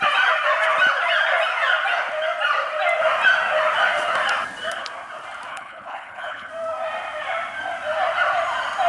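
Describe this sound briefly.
A continuous chorus of many overlapping animal calls, short honking or yelping cries crowding on top of one another.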